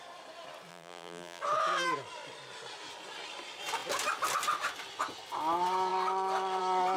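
Chickens clucking and squawking, with a quick flurry of short calls about four seconds in. Partway through, a long steady pitched tone begins and holds.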